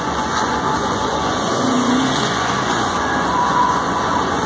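Steady engine and road noise of a tourist road train driving along a street, heard from inside one of its open-sided carriages.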